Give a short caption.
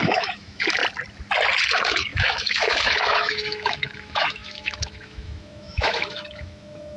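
Bare feet wading through shallow pond water.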